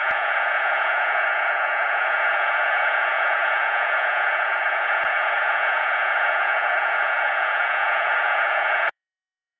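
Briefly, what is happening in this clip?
Television static.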